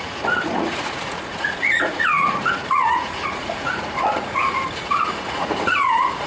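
Five-week-old Bolonka Zwetna puppies whimpering and yipping during rough play: a string of short, high whines that fall in pitch, starting about one and a half seconds in and loudest twice, near the middle and near the end.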